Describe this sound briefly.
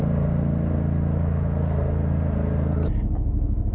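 Yamaha MT-07's 689 cc parallel-twin engine running steadily at low speed, heard close up from the rider's helmet.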